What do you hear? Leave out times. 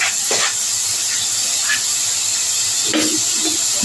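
A metal spoon scrapes and taps against a pan, stirring a sizzling mixture of ground spinach and potatoes.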